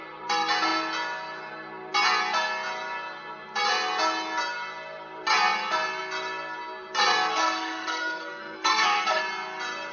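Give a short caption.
Full peal of five swinging church bells, cast by Colbachini of Padua in 1948 and tuned E, F-sharp, G-sharp, A and B, ringing together.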